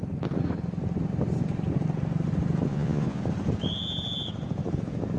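Motorcycle engine running steadily at low road speed close by, a pulsing low drone. A short high-pitched beep sounds about three and a half seconds in.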